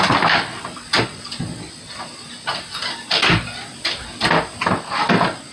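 An irregular series of knocks and clunks, about ten in six seconds, the loudest right at the start and near the end.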